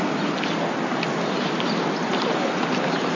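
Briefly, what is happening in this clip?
Steady wash of distant road traffic, with a few faint ticks scattered over it.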